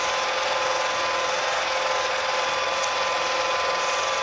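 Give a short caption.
Home-movie film projector running: a steady mechanical whirr with a few constant tones over it.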